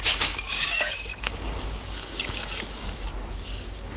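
Hot water being poured into a metal bowl, with a few clinks of a spoon against the bowl in the first second or so.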